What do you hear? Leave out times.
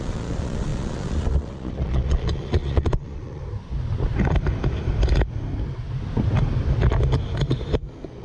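Mountain river rapids rushing steadily, heard from right at the water's surface.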